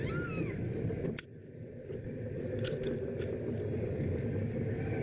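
Roller coaster running along its track: a steady, loud rumble of the train with wind buffeting the microphone. A brief rising-and-falling voice is heard at the start, and there is a sharp click about a second in.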